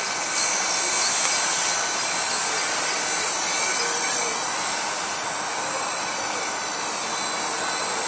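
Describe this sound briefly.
Blade mCP X micro collective-pitch RC helicopter in flight.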